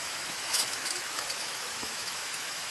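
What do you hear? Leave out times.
A steady rushing hiss, with a few brief metallic clinks of caving gear on the rope.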